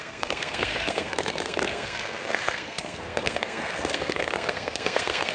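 Fireworks and firecrackers going off in quick succession: a dense, continuous crackling and banging with no pause.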